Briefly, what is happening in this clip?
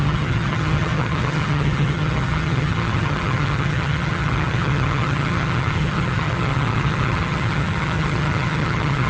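RA2 diesel railcar heard from inside the passenger cabin while running: a steady low engine drone with rolling wheel-on-rail noise.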